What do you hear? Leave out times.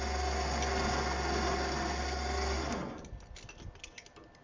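12 V electric winch motor of a truck-mounted crane running with a steady whine.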